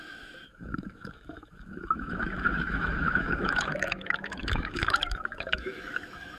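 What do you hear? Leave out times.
Scuba diver breathing underwater through a regulator.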